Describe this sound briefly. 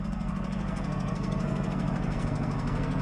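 Lamborghini R230 tractor's diesel engine running as it is driven.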